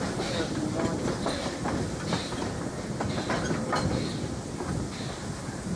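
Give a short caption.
Vintage railway passenger carriages rolling past, their wheels clicking over rail joints.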